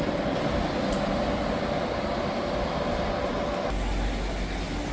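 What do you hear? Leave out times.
New Jersey Transit commuter train's passenger cars rolling past at the platform: a steady rolling rumble of steel wheels on the rails.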